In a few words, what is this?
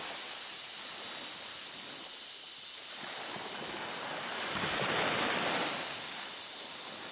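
ocean waves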